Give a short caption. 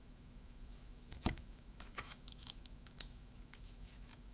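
Glossy oracle cards being handled on a table.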